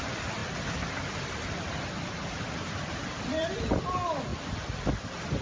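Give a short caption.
Storm wind and heavy rain, a steady noise with gusts buffeting the microphone, changing in character at cuts between clips a few times.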